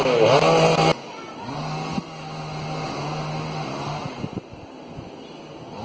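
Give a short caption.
Motor vehicles passing close by, their engine and tyre noise sweeping down in pitch as each goes past.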